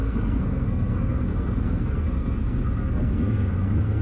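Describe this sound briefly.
Engine of a Van Diemen RF01 Formula Ireland single-seater running at fairly steady revs.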